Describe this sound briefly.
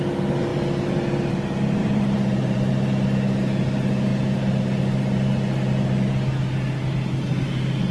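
Piston engine and propeller of a single-engine light aircraft in cruise, heard inside the cabin as a loud, steady drone.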